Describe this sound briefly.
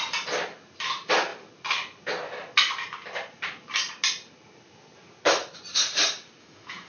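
Separate clinks and knocks of ice and metal bar tools being handled.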